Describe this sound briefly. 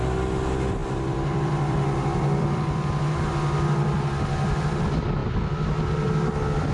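Evinrude 200 hp two-stroke outboard on a RIB running under way.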